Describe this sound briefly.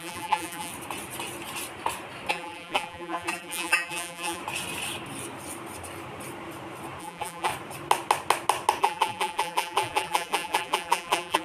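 Steel spoon stirring and beating khaman dhokla batter in a stainless steel bowl, with Eno fruit salt just added, clinking against the bowl's sides. A few scattered clinks come first.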